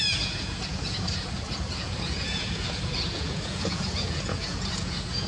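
High-pitched animal calls: one short squeal just after the start, then faint, scattered chirps over a steady low background hum.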